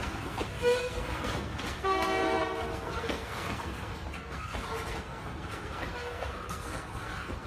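Freight train of covered hopper cars rolling past, with the steady rumble and clack of wheels on the rails. A brief squeal comes about half a second in, and a train horn sounds a short chord about two seconds in.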